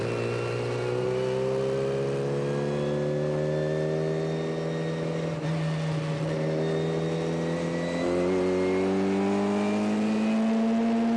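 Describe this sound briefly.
Tuned classic Mini's A-series four-cylinder engine under hard acceleration, heard from inside the car.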